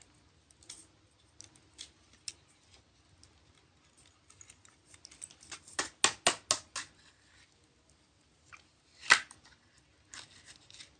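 Metal link bracelet of a Fossil automatic wristwatch clicking and clinking as it is handled: scattered light clicks, a quick run of about six sharp clicks a little past halfway, and one louder click near the end.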